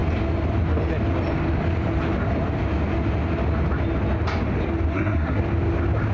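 Passenger train running, heard from inside the car: a loud, steady rumble with a faint hum.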